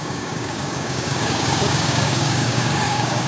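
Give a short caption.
Road traffic on a wet road, with the hiss of tyres on wet asphalt.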